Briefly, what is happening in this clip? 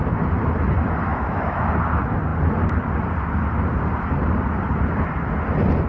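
Gusty storm wind buffeting the microphone in a steady, fluttering rush, with the drone of a twin turboprop airliner coming in to land.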